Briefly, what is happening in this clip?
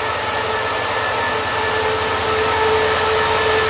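A diesel-electric locomotive, SRT No. 5226, pulls slowly past with its engine running: a low rumble under a steady multi-tone whine.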